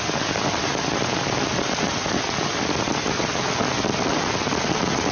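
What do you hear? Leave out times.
Heavy rain falling steadily on the leaves of the forest canopy, a dense, even hiss that does not let up.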